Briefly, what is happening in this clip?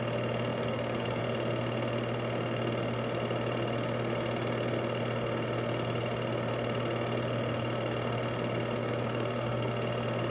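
Steady mechanical whir of an 8mm film projector running, an unchanging hum with a few fixed tones.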